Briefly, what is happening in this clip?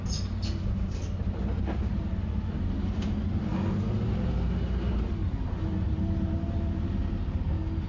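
Volvo B5RLEH hybrid bus heard from inside the cabin while driving: a steady low rumble of drivetrain and road.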